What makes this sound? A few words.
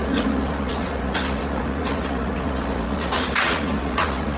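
furniture assembly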